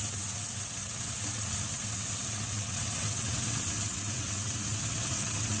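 Diced onion and tomato sizzling steadily in hot oil in a non-stick frying pan.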